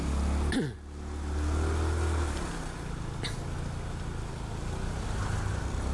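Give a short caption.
Motorcycle engine running and road noise from riding slowly through traffic.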